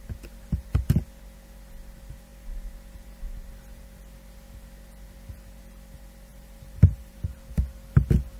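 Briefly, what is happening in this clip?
Steady low electrical hum in the recording, with a few short, sharp clicks.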